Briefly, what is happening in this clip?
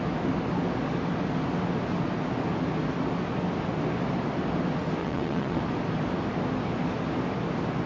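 A steady, even rushing noise that does not change, with a faint low hum underneath.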